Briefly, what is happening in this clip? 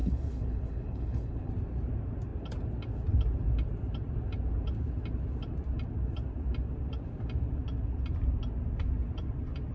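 A car driving at low speed, heard from inside the cabin: a steady low rumble of engine and road noise.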